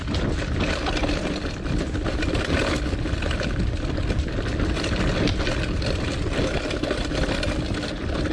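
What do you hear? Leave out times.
Hardtail mountain bike rattling down a rough dirt trail at speed: continuous tyre rumble and clattering from the bike, mixed with wind buffeting the microphone.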